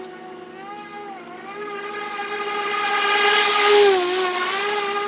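Hart 40-volt brushless battery push mower running with a steady whine, its pitch dipping briefly twice as the blade takes the load of tall grass. It grows louder and hissier as it passes close by about three and a half seconds in, then eases off.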